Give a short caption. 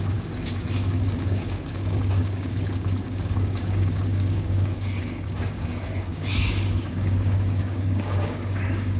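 Pot of biryani rice and mutton in its cooking liquid simmering and bubbling over a steady low hum.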